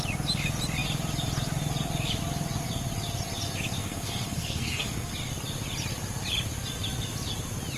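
Many small birds chirping in short, quick calls, over a low, steady background rumble.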